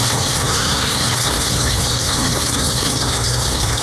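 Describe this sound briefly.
Flour-coated chicken wings deep-frying in hot oil in a pot.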